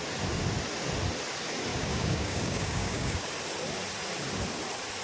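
Surf breaking on a sandy beach, a steady rush, with wind buffeting the microphone in irregular low rumbling gusts.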